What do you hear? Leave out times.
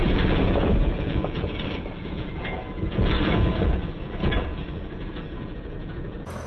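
Stunt tractor's diesel engine revving hard as its oversized rear tyres spin and dig into loose soil and gravel.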